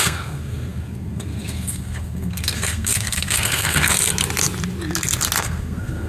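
Clear plastic packaging of craft stickers crinkling as it is handled: a few sharp rustles at the start, a longer stretch of crinkling about two and a half seconds in, and a short flurry near the end.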